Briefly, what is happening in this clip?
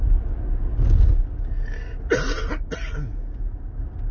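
Steady low rumble of a car driving, heard from inside the cabin on a wet road.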